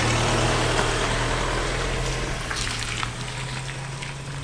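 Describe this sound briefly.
Car engine running with a steady low hum as it pulls away, under a hiss of tyres on a wet road.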